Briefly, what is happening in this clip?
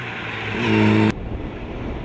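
Mitsubishi Lancer Evolution rally car's turbocharged four-cylinder engine at full throttle on a hill-climb run, heard over several cuts.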